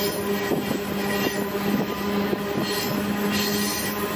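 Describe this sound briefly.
Ore wagon of the Mauritanian iron ore train rolling along, heard from inside the open wagon: steady rattling and clanking of the wagon over the track with a continuous low hum.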